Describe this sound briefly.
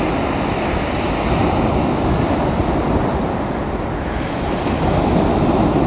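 Sea of Azov surf washing onto a sandy beach: a steady rushing noise that swells slightly now and then, with wind rumbling on the microphone.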